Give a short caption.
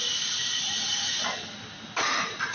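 Pneumatic cylinders and valves of a HOFEN lifting piston depositor cycling, each fill stroke marked by sharp hisses of exhausting compressed air. A lower steady hiss follows each group.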